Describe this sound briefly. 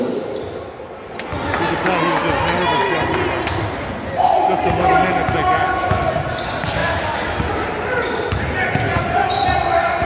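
Basketball game sounds echoing in a school gymnasium: players' and spectators' voices, with a basketball bouncing on the hardwood court.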